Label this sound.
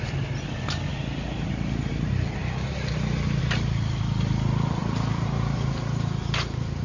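rumble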